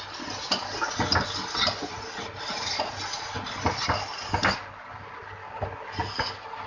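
Metal ladle stirring and scraping thickening milk in a steel pan, with repeated sharp clinks of metal on metal, the loudest about four and a half seconds in, after which the stirring is quieter. The milk is being reduced on the heat and stirred constantly so it does not stick.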